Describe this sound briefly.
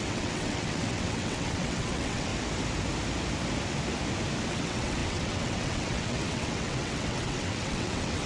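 Waterfall rushing steadily, many streams of water spilling down a cliff and plunging into a pool, a dense, unbroken roar of water noise.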